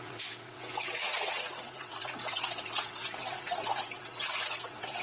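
Tilapia fry splashing and snapping at the water surface as they take food, over water splashing down from a PVC return pipe into the tank, with a steady low hum underneath. Stronger bursts of splashing come about half a second in and again near the end.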